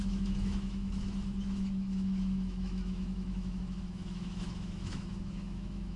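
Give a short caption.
Scania OmniCity N230UD double-decker bus heard from inside the passenger saloon while it drives: a steady engine drone and road rumble.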